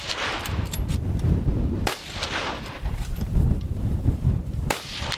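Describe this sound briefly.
Rapid fire from several military centrefire rifles along a firing line.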